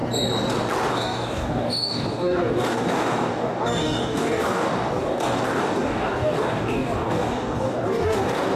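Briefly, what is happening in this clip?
A squash rally: the ball repeatedly smacked by rackets and hitting the court walls in a string of sharp thuds.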